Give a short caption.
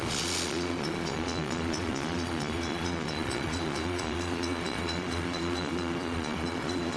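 Metro-North push-pull train passing close by at speed: Shoreliner coaches rolling past with a steady rumble and drone.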